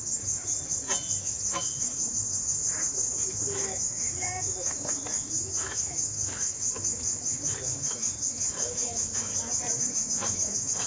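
Crickets chirping in a steady, high-pitched chorus that pulses about five times a second. Over it come scattered short clicks and scrapes of hilsa being scaled and cut on a blade.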